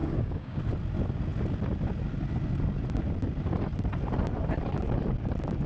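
Heavy wind rumble on the microphone from riding in an open buggy, over the buggy running along a wet tarmac road.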